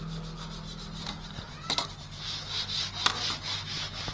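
Steel tape measure handled against rough-sawn mahogany boards: a few sharp clicks and a pulsing, scraping rub, over a steady low hum.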